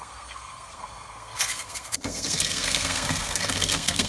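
Parboiled rice with dill and fava beans and its boiling cooking water poured from the pot into a stainless steel colander, the water gushing and splashing through the holes. The pour starts about one and a half seconds in with a knock, then runs as a loud steady rush.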